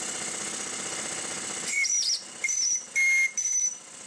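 The model steamboat's small steam whistle gives about five short high toots, starting about two seconds in, with the third the loudest. Before the toots, a steady fast rattling run from the steam plant cuts off suddenly.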